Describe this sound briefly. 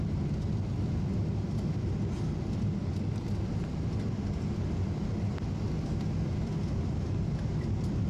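Jet airliner engine and airflow noise heard inside the passenger cabin, a steady low rumble that holds even throughout.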